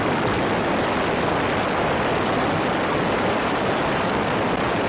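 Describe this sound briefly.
Steady rush of wind and tyre noise from a car driving at speed, picked up by a camera mounted outside on the car's roof.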